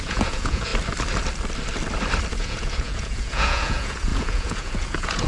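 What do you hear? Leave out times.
Mountain bike riding fast down a rough dirt trail: tyres on dirt, with frequent knocks and rattles from the bike over bumps, and wind rushing over the camera microphone.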